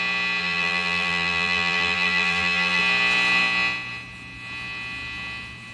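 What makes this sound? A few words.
hum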